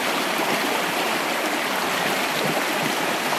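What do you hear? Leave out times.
Shallow rocky stream running over stones.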